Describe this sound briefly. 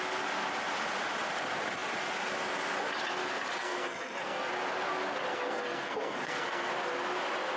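Steady, loud street noise of vehicle engines.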